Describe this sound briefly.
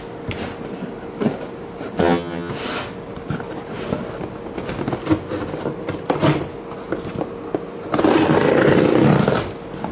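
A toy figure's package being opened by hand: scattered clicks, taps and rustles of cardboard and packing.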